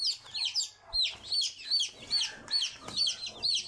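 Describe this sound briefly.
A brood of young native chicks peeping all together: many short, high-pitched cheeps overlapping in a dense, unbroken chorus.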